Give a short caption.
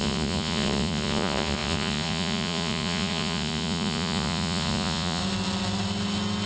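An XP2 quadcopter's four electric motors and propellers running in flight, heard from the camera mounted on it. They make a steady hum whose pitch shifts slightly now and then as the motor speeds change.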